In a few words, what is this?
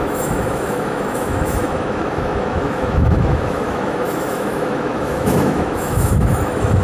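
background noise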